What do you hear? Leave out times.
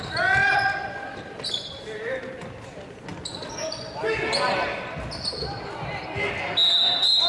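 Basketball game sound in a large gym: players and spectators shouting and calling out, with a basketball bouncing on the hardwood floor and short high squeaks.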